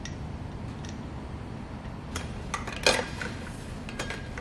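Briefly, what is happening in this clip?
Metal parts clinking and knocking as a pump-and-motor assembly is handled and set down on a metal mounting plate: scattered single clinks.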